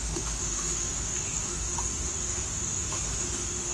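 A steady, high-pitched insect chorus droning without a break, over faint small splashes of water and a faint steady low hum.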